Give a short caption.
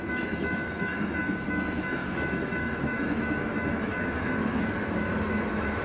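A grade-crossing bell rings steadily while an approaching Metrolink commuter train's diesel locomotive sounds its horn in the standard crossing pattern: two long blasts, a short one and a final long one. After the last blast the train's running noise grows as it reaches the crossing.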